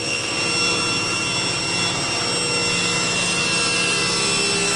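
Table saw running and ripping a half-inch cherry board lengthwise along the fence: a steady high motor-and-blade whine over the sawing noise of the wood.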